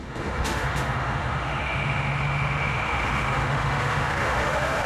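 A steady rushing, whirring noise with a faint low hum underneath, growing slowly louder and then cut off abruptly.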